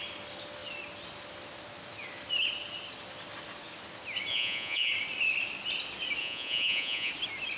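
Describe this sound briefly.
Small birds chirping and twittering in short bursts throughout.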